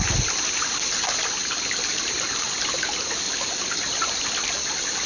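Small shallow stream trickling over stones, with a brief low thump just after the start and a single sharp click about a second in.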